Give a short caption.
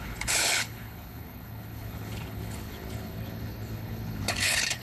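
Short scrapes of steel shovels and hoes across a concrete floor as compost is scooped into plastic baskets.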